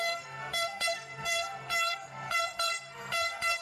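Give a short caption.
Handheld air horn sounded in a string of short blasts, about a dozen in a quick, uneven rhythm, each on the same high steady tone.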